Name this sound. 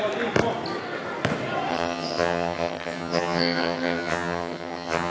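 basketball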